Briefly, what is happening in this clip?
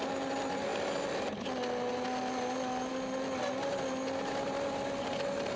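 BMW 325i rally car's straight-six engine pulling hard at high revs, heard from inside the cabin, over steady noise from the tyres on the snowy road. The engine note holds fairly steady.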